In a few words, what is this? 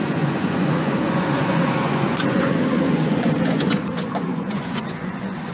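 car engine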